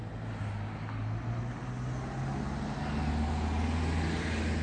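Road vehicle engine running close by: a low steady hum that drops in pitch about three seconds in and grows louder toward the end.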